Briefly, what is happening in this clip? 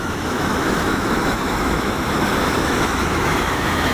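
Wind buffeting the microphone over breaking surf, with a bulldozer running on the beach.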